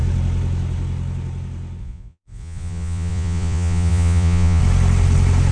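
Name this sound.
boat engine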